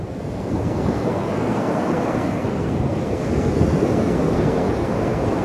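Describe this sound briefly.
Small surf breaking and washing up a sandy beach: a continuous wash of water.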